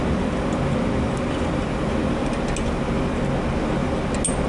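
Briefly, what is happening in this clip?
Steady low background hum with a few faint metallic clicks of sway bar end-link hardware being fitted by hand.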